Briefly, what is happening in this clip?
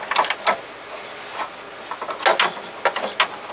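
Hand tools working on engine parts: scattered clicks, clinks and knocks of metal, some in quick runs.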